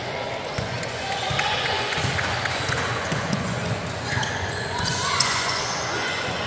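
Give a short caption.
Basketball being dribbled and bouncing on a hardwood court during a game, with players' and spectators' voices, all echoing in a large gym.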